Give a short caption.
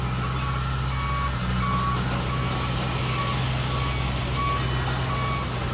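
Heavy vehicle's back-up alarm beeping steadily at one pitch while a diesel engine runs underneath.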